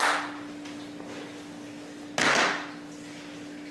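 Sharp plastic clacks of a DVD case being handled and snapped open or shut: one about a quarter second in and a louder, longer one about two and a half seconds in, over a steady low hum.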